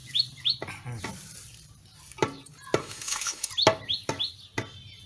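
Hands sloshing and splashing in a pot of hot water while plucking a scalded chicken, with a few sharp splashy knocks. A small bird chirps in quick runs of three or four short falling notes near the start and again about four seconds in.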